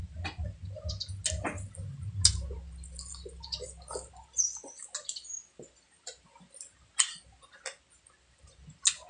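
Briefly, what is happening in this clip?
Close-up eating sounds: wet mouth clicks and smacks as barbecued pork ribs are bitten and chewed off the bone.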